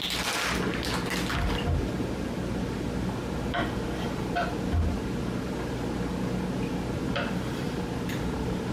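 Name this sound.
plastic wrapper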